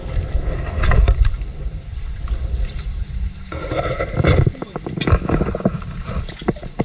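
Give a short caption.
Sea water sloshing and lapping around shore rocks, with a steady low rumble and hiss, broken by a few sharp knocks and bumps.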